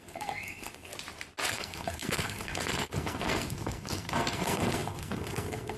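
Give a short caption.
Siberian husky chewing and crunching on a frozen raw chicken quarter, with the plastic dog-food bag under it crinkling as it shifts. Irregular crunches and crackles keep coming, broken by a few short gaps.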